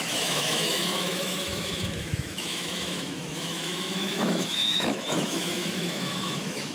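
Radio-controlled monster trucks racing on concrete, their electric motors and gears whining up and down in pitch as they accelerate. A couple of short thumps come about halfway through.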